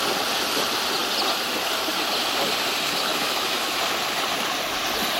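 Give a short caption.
Steady, even rushing noise of open water at a river's edge.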